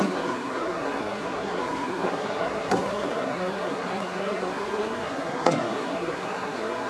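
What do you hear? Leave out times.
Car driving at highway speed, heard from inside the cabin: steady tyre and road noise with a constant engine and drivetrain hum.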